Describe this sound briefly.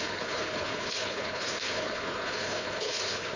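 Scattered small crackles and clicks of an onion being peeled by hand with a paring knife, the papery skin tearing and the blade ticking, over a steady low hum.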